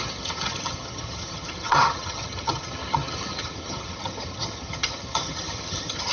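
Hand hex driver backing screws out of an RC car's plastic front bumper: faint scattered ticks and rubbing, with one sharp click about one and a half seconds in.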